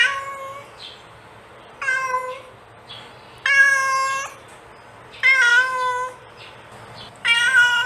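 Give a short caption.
Mother cat meowing over and over, calling her kittens.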